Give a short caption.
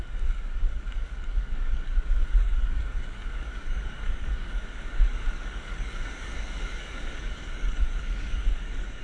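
Wind buffeting the microphone of a camera on a moving bike, a gusty low rumble, over the steady rush of a fast-flowing river.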